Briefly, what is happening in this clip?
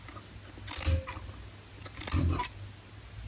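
Scissors cutting a sheet of blue stained glass held under water.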